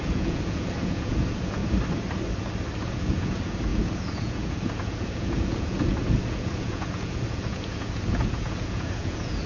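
Low, steady rumble of distant thunder rolling on from an approaching thunderstorm, with a few light scattered ticks.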